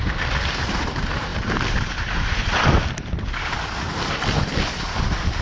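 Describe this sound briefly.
Wind buffeting a skier's action-camera microphone, with skis hissing and scraping over the snow during a downhill run.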